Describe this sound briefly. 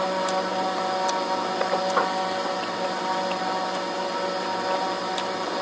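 A steady electrical hum made of several fixed tones, with a few faint clicks over it as rice is eaten by hand.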